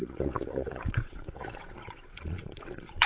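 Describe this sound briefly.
Water gurgling and sloshing heard from underwater.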